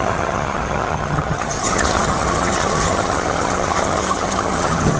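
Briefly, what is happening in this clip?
Rushing river water and white-water rapids, a steady loud wash with wind on the microphone, later with splashing against a raft.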